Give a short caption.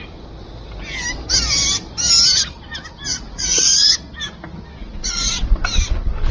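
Young blue jay yelling at its parent.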